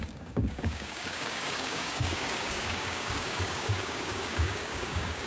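Creek water rushing over rocks, an even hiss that swells in about half a second in, with footsteps thudding on a wooden boardwalk roughly every two-thirds of a second.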